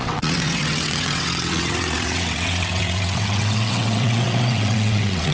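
Ford pickup truck engine revving as it drives through mud and slush, the pitch climbing to a peak and then easing off near the end, over a steady wash of tyre and mud noise. An abrupt break about half a second in.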